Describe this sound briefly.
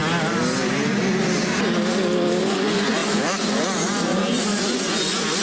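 Several motocross bike engines running at once, their pitch rising and falling in quick wobbles as the riders work the throttle.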